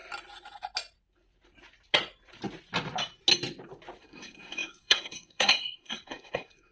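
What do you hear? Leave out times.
Irregular metal clinks and knocks, some ringing briefly, as a steel bearing housing is unclamped from a stopped lathe's chuck and lifted out.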